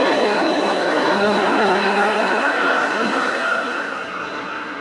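Stadler Variobahn light-rail tram passing close, its wheels rumbling on the rails with a steady high-pitched whine over them. The sound fades from about three seconds in as the tram moves away.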